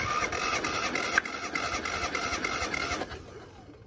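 Starter motor cranking the 1994 Geo Metro XFI's 1.0-litre three-cylinder engine with the spark plugs out, for a compression test on cylinder three: a whine with an even beat of about four pulses a second, stopping about three seconds in. The cylinder builds to about 150 psi, even with the other two.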